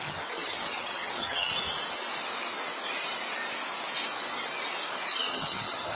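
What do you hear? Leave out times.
Outdoor patio ambience through a Nest security camera's microphone.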